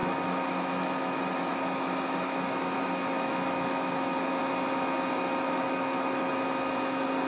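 CNC lathe axis drive moving the turret carriage along the bed on a return to home position: a steady machine whine of several held tones over a hum.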